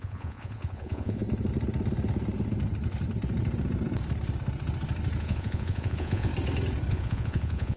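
Small motorcycle engine running at low speed and idling close to the microphone, with a quick, even pulse. It cuts off suddenly near the end.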